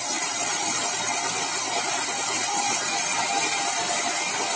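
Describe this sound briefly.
Sawmill saw running steadily and cutting bengkirai hardwood timber into boards and beams.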